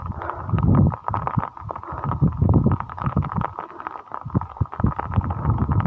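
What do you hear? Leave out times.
Wind buffeting a phone microphone in gusts, a low rumble that swells and fades several times, over a steady faint high hum and scattered small clicks.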